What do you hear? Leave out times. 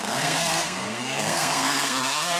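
Small 65cc two-stroke dirt bike (KTM 65) being ridden around a dirt track, its engine note rising and falling again and again with the throttle.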